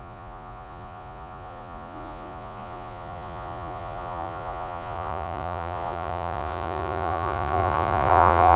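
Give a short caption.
Class 68 diesel-electric locomotive passing through a station.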